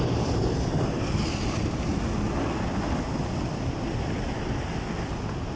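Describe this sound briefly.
Muddy flash flood of water and debris rushing down a valley channel.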